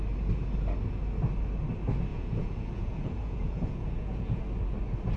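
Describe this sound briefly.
Moving train heard from on board.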